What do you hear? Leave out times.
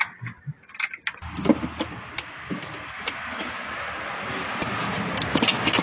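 Hand ratchet wrench clicking as the top nuts of a front shock-absorber strut mount are undone.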